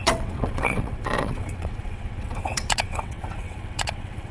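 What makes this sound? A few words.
engine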